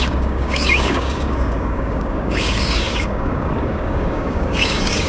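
Daiwa BG MQ 4000 spinning reel being cranked to bring in a small striped bass, with four short bursts of hiss as the handle turns and the fish swirls at the surface, over a steady low wind rumble on the microphone.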